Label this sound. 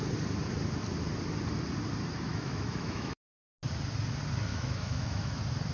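background noise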